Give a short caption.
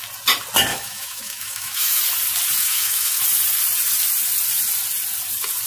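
Chopped onion sizzling in hot oil and butter in a kadai as it is stirred with a spatula.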